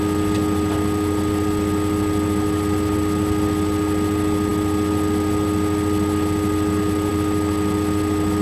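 Steady hiss and low hum with several constant whining tones: background noise picked up through a computer's built-in microphone.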